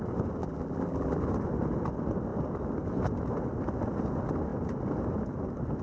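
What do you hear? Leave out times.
Strong wind buffeting a tent: a loud, steady deep rush with scattered sharp ticks on the fabric.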